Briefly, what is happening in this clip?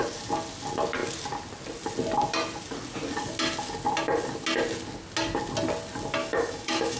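Potato and carrot pieces being stirred and sautéed in oil in a stainless steel pan: frequent irregular clicks and scrapes of the utensil against the metal over a light sizzle, with a steady hum underneath.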